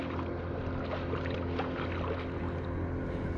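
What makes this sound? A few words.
fish splash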